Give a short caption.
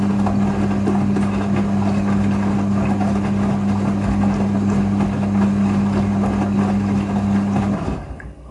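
Midea front-loading washing machine filling with water with a steady hum.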